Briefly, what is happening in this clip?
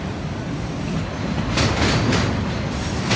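Autorack freight cars rolling past with a steady rumble of steel wheels on rail.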